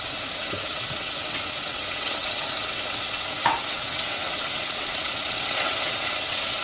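Margarine melting and foaming in hot olive and sunflower oil in a stainless steel pot, sizzling with a steady hiss and a few faint ticks.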